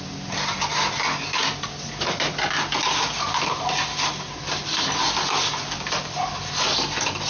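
A small reed diffuser box and its sticks being handled and opened: irregular light taps, clicks, scrapes and rustles of packaging.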